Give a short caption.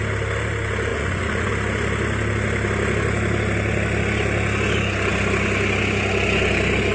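Sonalika RX 47 4WD tractor's diesel engine running steadily under load as it pulls a five-tine plough through the soil.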